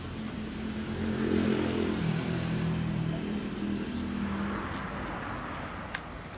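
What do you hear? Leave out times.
A car passes on the street.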